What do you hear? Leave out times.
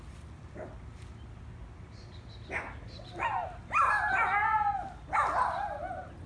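A pet dog yelping and whining, worked up over a rabbit: short high calls that fall in pitch, scattered singly.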